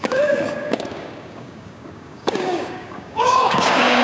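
Tennis balls struck by rackets in a rally on grass, heard as sharp pops: the serve about a quarter second in, then hits about a second and two and a half seconds in, and another just before the end. The first and third hits are each followed by a short vocal grunt. Voices and crowd noise rise in the last second.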